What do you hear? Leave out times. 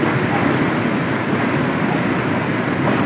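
Shallow stream water running steadily past a man's submerged arms: a continuous, even rushing.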